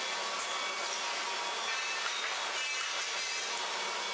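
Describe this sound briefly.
Pipe-coating line machinery running steadily: an even hiss with several steady whines over it.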